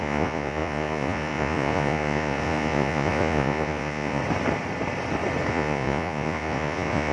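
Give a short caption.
Small motorboat under way at speed: a steady, even rush of engine noise and water against the hull, with wind on the microphone.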